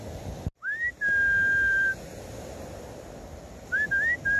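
A person whistling to call a dog: a rising swoop into one long held note, then about three seconds later three short rising notes. A steady hiss of wind and surf runs underneath.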